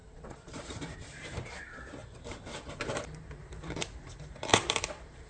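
Kraft cardboard bakery box being handled and closed: faint rustling, then two sharp cardboard clicks about a second apart near the end.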